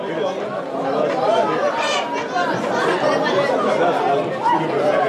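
Spectators chattering, several voices talking over one another without a break.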